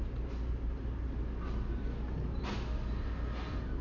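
A steady low room rumble, with faint chewing and a short crunchy bite into a croissant sandwich about two and a half seconds in.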